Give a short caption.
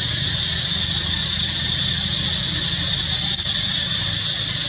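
Steady high drone of insects in the trees, holding level throughout, over a low steady rumble.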